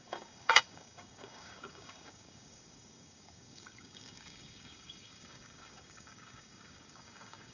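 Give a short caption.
A handful of sharp knocks and clinks.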